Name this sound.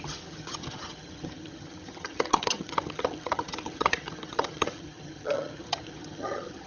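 pouring liquid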